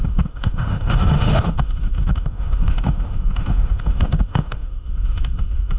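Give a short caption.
Snowboard riding through chopped-up powder, heard through a mounted action camera. There is a constant rumble of wind on the microphone, and dense, irregular knocks and rattles as the board chatters over the bumps.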